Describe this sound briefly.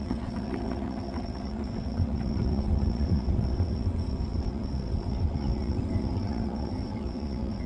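Insects chirping in a steady, evenly pulsing high-pitched trill over a low steady hum.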